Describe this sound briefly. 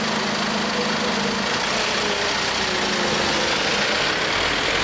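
A line of cars driving over a level crossing one after another, each passing close with a swell of engine and tyre noise that fades away.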